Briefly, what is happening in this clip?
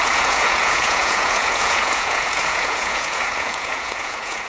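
A clarinet ensemble's closing chord cuts off.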